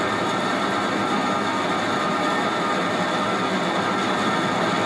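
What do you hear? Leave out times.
Water forced through a DN100 (4-inch) orifice plate in a steel test pipe: a steady rushing hiss from the flow and cavitation, growing slowly louder as the pressure drop across the plate is raised and cavitation develops.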